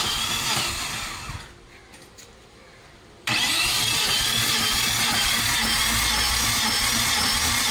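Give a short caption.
Mahindra Jeetho minivan engine being cranked by the starter on a cold start, in three long bursts with an even, rhythmic chug.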